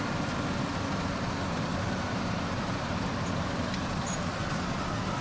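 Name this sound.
car engine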